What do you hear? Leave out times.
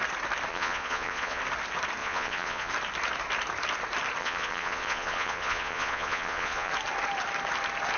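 Theatre audience applauding steadily through the curtain call, a dense, loud clapping, with a few voices whooping and calling out above it now and then.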